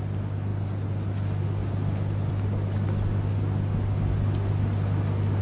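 Steady electrical mains hum from the courtroom's microphone and sound system, with a hiss behind it, slowly growing louder.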